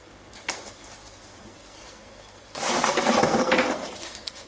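Bio media pieces (about 3 kg of small white tubes) poured from a plastic bag into a plastic storage tub. They clatter in one dense rush lasting about a second, a little under three seconds in.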